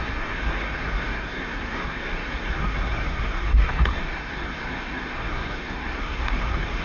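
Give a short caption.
Steady rush of a creek in flood.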